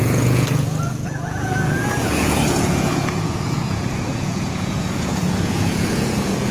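Street traffic noise with a steady low rumble of motor vehicles running nearby.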